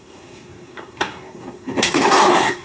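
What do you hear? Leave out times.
Aluminium pressure cooker and its lid being handled on a gas stove: a run of irregular metal clatters, knocks and scrapes.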